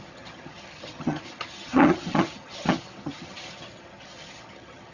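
A quick run of dull knocks and clacks, about half a dozen, loudest about two seconds in.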